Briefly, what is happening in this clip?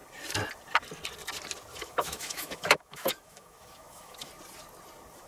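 Scattered small clicks and taps of food preparation on a wooden cutting board: a kitchen knife cutting through puff pastry and the parchment paper under it being handled.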